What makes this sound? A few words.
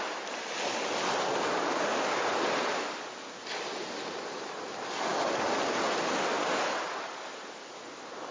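waves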